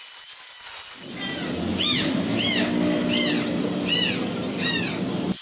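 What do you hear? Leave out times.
Handheld angle grinder with an abrasive disc running against a rusty steel blade, a steady high-pitched whine.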